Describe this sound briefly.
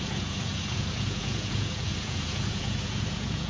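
1948 Cadillac 346 cubic-inch flathead V8 idling steadily at closed throttle.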